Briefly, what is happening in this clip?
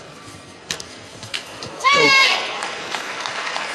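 Badminton rally.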